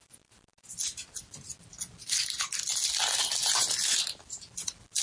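Foil wrapper of a Kinder Surprise chocolate egg being peeled off by hand, crinkling and tearing quietly. It starts about half a second in, runs for a few seconds, and there is a shorter rustle near the end as the last piece of foil comes away.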